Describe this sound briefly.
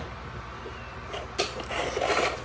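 Handling noise: a few short rubs and scrapes at uneven intervals.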